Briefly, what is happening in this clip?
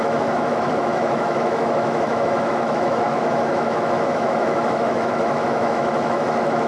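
Milling machine running with a steady, even hum, its boring bar boring out the valve port bowls of a Cummins 5.9 cylinder head.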